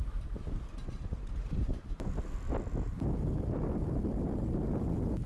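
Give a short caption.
Wind buffeting the microphone with road rumble while riding a Ttareungi public rental bicycle, in several short cuts that change abruptly.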